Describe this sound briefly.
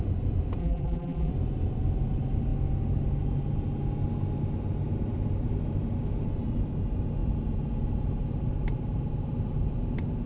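Car driving up a mountain road, heard from inside the cabin: a steady low rumble of engine and tyres.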